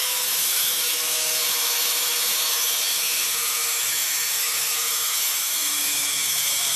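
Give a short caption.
Angle grinder with a cutoff wheel cutting a sheet-steel panel.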